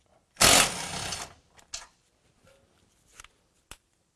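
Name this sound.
impact driver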